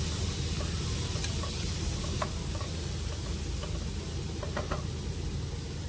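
Shrimp and sliced onions sizzling in oil in a non-stick pot while a wooden spatula stirs them, with a few light taps of the spatula against the pan.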